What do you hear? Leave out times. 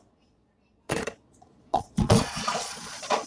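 Kitchen tap running steadily, with water being poured from a plastic cup into a pot.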